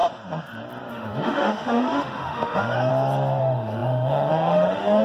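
Rally car engine revving hard on a tarmac stage, its pitch climbing and dropping several times through gear changes and lifts, then rising in one long pull over the last couple of seconds.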